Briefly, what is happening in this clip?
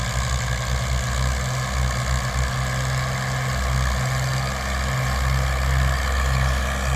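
Tractor diesel engine running steadily under heavy load, hauling a trolley piled high with sugarcane. It grows a little louder late on.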